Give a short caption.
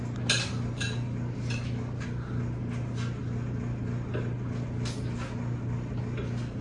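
Casablanca Lady Delta ceiling fan running, its motor giving a steady low hum, with many small irregular clicks and ticks throughout.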